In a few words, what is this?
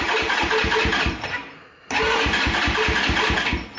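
ATV starter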